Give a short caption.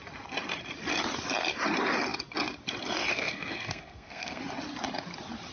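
Toy cars pushed across a play mat and plastic toy pieces handled.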